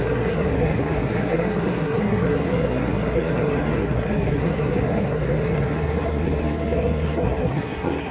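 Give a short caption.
Tugboat diesel engine running steadily: a loud, low drone with a constant hum.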